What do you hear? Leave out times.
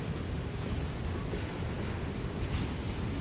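Freight train of autorack cars rolling past at close range.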